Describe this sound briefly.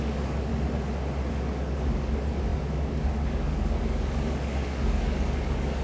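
Steady low rumble of wind and ocean surf, heaviest in the deep bass and unchanging throughout.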